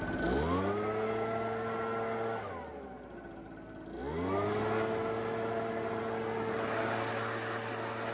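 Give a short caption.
Leaf blower revving up to full speed and running steadily with a rush of air.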